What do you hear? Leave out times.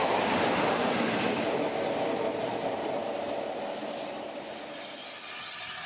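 LNER A4 steam locomotive No. 4464 Bittern and its train running through a station at speed. The sound builds as it approaches.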